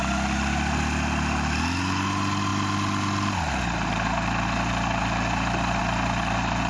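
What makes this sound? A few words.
aircraft engine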